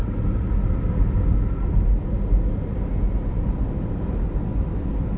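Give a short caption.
Steady low road and engine rumble of a car cruising at highway speed, heard from inside the cabin.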